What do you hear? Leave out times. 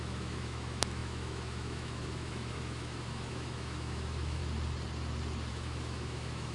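Steady low machine hum.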